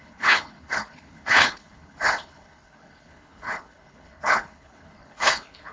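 Pomeranian puppy making about eight short, sharp breaths through the nose, like snorts, at irregular gaps of half a second to a second and a half.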